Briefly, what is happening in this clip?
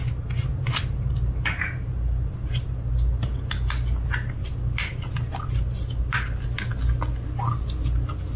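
Slime being squeezed out of a small plastic jar by hand and stretched across a bowl.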